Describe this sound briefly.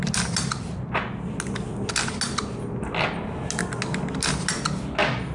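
Legends Cowboy lever-action CO2 airgun rifle being loaded.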